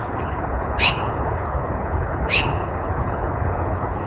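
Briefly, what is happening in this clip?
A bird calling.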